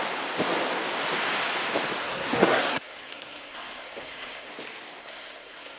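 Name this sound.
wind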